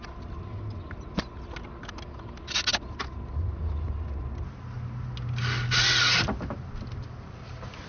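Cordless drill/driver driving a screw into the wooden bed frame: a short run a little before halfway, then a longer run with a loud noisy burst in the middle, among small clicks and knocks of handling.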